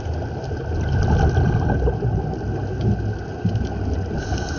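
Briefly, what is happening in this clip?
Underwater sound of a scuba diver's breathing: a steady low rumble of water.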